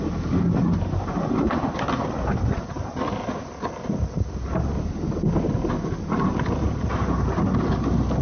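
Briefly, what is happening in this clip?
Chevrolet Malibu rolling slowly along a dirt and grass track, dragging a small boat on a rope: an uneven rumble with scattered crackles and clicks from the ground, and wind buffeting the phone held out of the car window.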